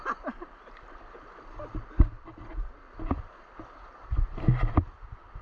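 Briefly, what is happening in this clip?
Splashing of people wading and reaching into a shallow river, over the steady rush of the current.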